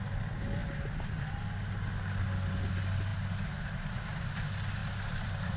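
Steady low rumble of a Kubota DC70 diesel combine harvester working across the rice field, mixed with wind buffeting the microphone.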